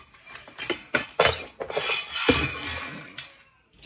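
Small stainless-steel parts tray being brought over and set down on a wooden workbench: a run of sharp metallic clinks and rattles, with a heavier clunk about halfway through.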